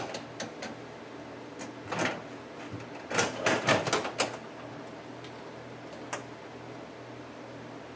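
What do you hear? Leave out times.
Padlocks being unlocked and taken off the hasps of an aluminum diamond-plate truck toolbox: a string of sharp metallic clicks and clanks of keys, lock shackles and hasps against the aluminum.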